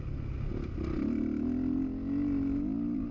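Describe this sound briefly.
Dirt bike engine at full effort, its pitch climbing and dropping over and over as the rider works the throttle and shifts gears, with frequent knocks and rattles from the bike over the rough ground.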